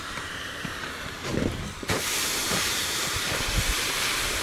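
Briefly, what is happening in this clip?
Hot torch-cut steel hissing and steaming as it quenches in snow.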